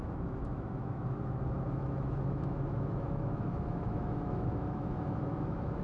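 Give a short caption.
Citroën C4's 1.6 VTi four-cylinder petrol engine pulling hard under acceleration, heard from inside the cabin over road noise, its pitch rising slowly.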